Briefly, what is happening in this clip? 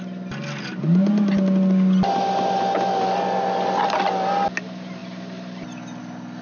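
Heavy machinery running with a steady hum.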